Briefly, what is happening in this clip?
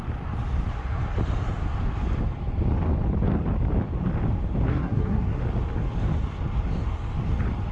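Wind buffeting the microphone of a road bike riding at about 35 km/h, a loud, steady low rumble.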